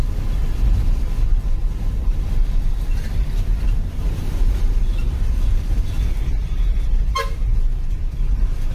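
Bus engine running steadily with a deep, low rumble, heard from inside the driver's cab as the bus moves through traffic. A short horn toot sounds once, about six and a half seconds in.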